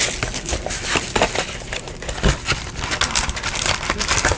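Trading cards and a foil card-pack wrapper being handled: rustling and crinkling with irregular sharp clicks and taps, and a louder knock about halfway through.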